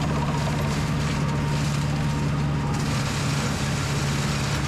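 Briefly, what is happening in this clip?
A compact tractor's engine runs steadily under heavy load while its flail mulcher shreds dense, years-old blackberry brush.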